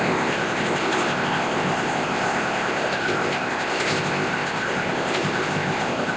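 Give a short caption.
Steady road and tyre noise of a car cruising on a concrete freeway, heard from inside the cabin.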